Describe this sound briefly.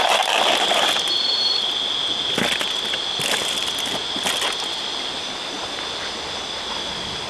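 Insects keeping up a steady high-pitched drone.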